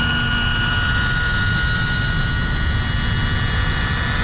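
Electric RC scale helicopter (Minicopter Heli-Baby with a Plettenberg electric motor) in flight: a steady high whine from the motor and drivetrain over a continuous low rumble. A lower tone fades out about a second in.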